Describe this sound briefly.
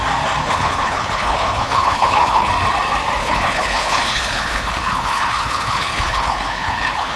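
Model railway train running on its track, heard close up from a camera riding on one of its wagons: a steady rolling rumble of wheels on rails with a whine that rises and falls in pitch.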